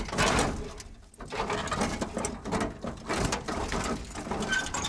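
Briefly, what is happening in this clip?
Dense, irregular clattering and knocking.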